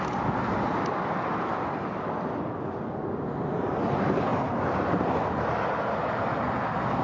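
Steady rush of passing road traffic. It eases off about two and a half seconds in and swells again a second or so later.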